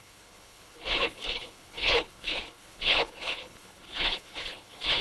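Hand crosscut saw cutting a board: about ten short back-and-forth strokes, roughly two a second and grouped in pairs, starting about a second in.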